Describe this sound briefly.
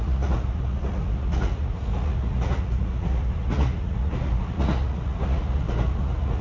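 Inside a JR West 227 series 500 'Urara' electric multiple unit running along the line: a steady low rumble with wheels clicking over rail joints, often in quick pairs. The traction motors are barely audible, a notably quiet-running motor car.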